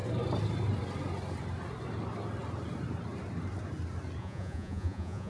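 Street ambience with a steady low rumble, a little louder about half a second in.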